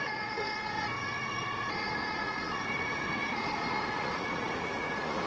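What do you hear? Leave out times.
German fire-service two-tone siren (Martinhorn) on an emergency van, alternating steadily between a high and a low tone.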